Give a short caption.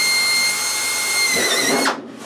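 Pneumatic air drill fitted with a number 40 bit, drilling through thin aluminum wing skin. It starts with a brief stutter.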